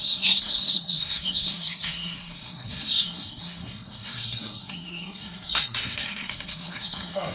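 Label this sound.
bird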